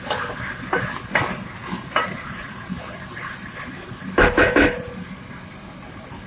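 Wooden spatula stirring beans and squash in an enamelled cast-iron pot, with light scrapes and clicks against the pot, then three loud sharp knocks in quick succession about halfway through.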